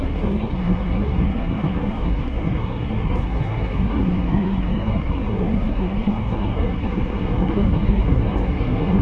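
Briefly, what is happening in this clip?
Interior running sound of a JR Hokkaido 789 series 1000 subseries electric express train travelling at a steady speed: an even rumble of wheels and running gear, with a faint steady high tone and a few faint clicks.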